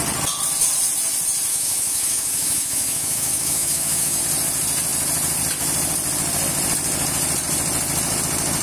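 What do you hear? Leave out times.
Hammer mill driven by a small single-cylinder diesel engine, running steadily while crushing glass bottles into powder.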